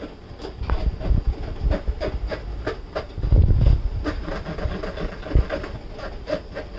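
Metal spoon scraping and tapping in a wire-mesh sieve as flour is sifted into a stainless steel bowl: irregular small clicks and rubbing, with a louder dull thump about three seconds in.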